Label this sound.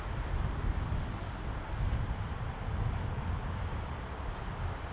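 diesel train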